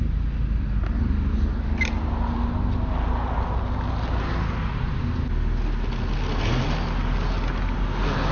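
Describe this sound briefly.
Riding noise from a small electric vehicle on a dirt road shoulder: a steady low rumble of wind on the microphone and tyres on the dirt.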